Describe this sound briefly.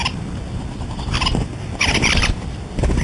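European starlings at a ground feeding dish: a few short calls.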